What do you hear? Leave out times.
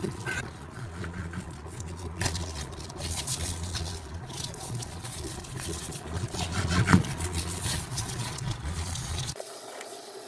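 Kitchen knife slicing through a raw salmon fillet on a cutting board, with soft handling noises and a few sharp taps of the blade against the board.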